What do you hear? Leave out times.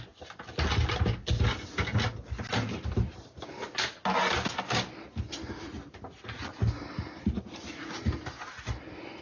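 Cardstock being trimmed on a paper trimmer and handled on a tabletop: irregular rustling, sliding and scraping with light taps.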